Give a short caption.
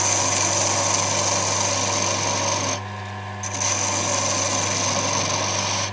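Small wood lathe running with a steady motor hum while a hand-held turning tool cuts a small wooden knob.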